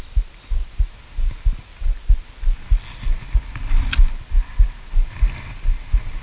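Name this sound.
camera handling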